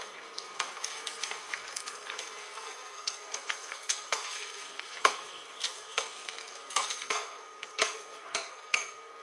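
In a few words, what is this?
frying eggs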